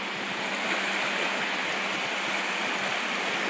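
Small waves lapping and washing at the edge of a sandy shore: a steady wash of water that grows slightly louder about half a second in.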